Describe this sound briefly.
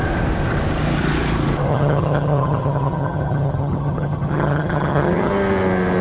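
Honda Dio scooter engine under way, its revs repeatedly rising and falling as it accelerates and eases off through the CVT. The rider afterwards says the CVT is slipping.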